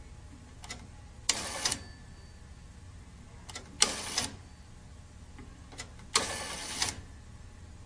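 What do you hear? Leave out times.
Step-by-step (Strowger) telephone exchange selector switches clattering as the dialled call drives them.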